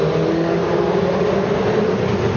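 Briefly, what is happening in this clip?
A stream of motorcycles passing along a motorway, many engines running at once and overlapping, several engine notes gliding down in pitch as they go by, with car traffic mixed in.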